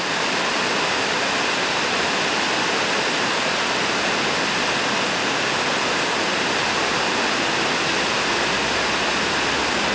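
Steady, even rushing noise with no distinct events: outdoor ambience of running water or wind kind.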